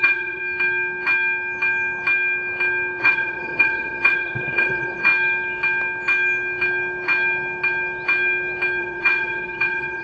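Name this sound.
crossing bell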